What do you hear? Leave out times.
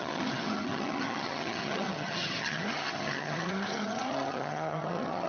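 Drift cars' engines revving up and falling back over and over as they slide through a corner, with tyre squeal and hiss from the spinning rear tyres.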